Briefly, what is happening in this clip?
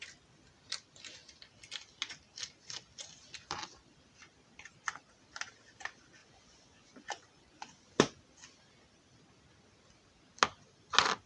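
Slime being squeezed and worked by hand, giving an irregular run of small clicks and pops.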